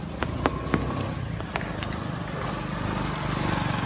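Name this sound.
wind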